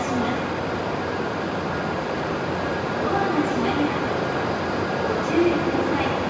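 A shinkansen train standing at the platform with its doors open: a steady hum and rush of its running equipment mixed with station noise, with faint voices now and then.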